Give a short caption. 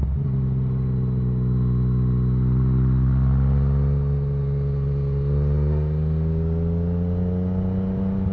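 Yamaha Tracer 900 GT's inline-three engine running loud through a titanium Akrapovic exhaust under riding. The revs dip and climb a few times with a brief break for a gear change.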